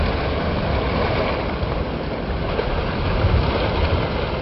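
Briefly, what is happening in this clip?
Sea surf and wind.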